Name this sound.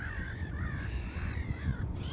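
birds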